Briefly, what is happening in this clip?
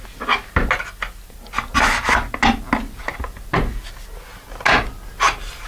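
Fiberglass fin being pushed and rotated into a slot in a fiberglass rocket body tube during a test fit: irregular scraping and rubbing with sharp clicks and knocks as the edges catch.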